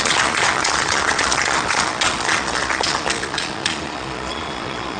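Audience applauding: a burst of dense, irregular hand claps that thins out and dies away about four seconds in.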